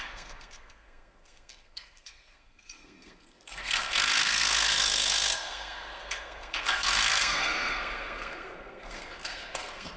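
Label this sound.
impact wrench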